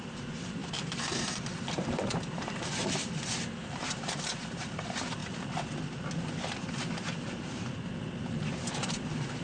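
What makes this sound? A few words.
cockpit handling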